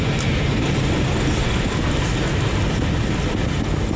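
Boat engine running steadily: a loud, even low drone.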